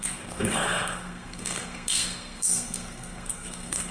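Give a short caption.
Close-up mouth sounds of eating adobo chicken feet by hand: wet lip smacks, sucking and chewing on the feet.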